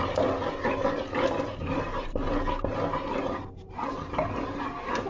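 A wooden masher churning cooked bathua and methi greens in an aluminium pressure cooker: a wet, continuous squelching and scraping, with a few sharp knocks of the wood against the pot.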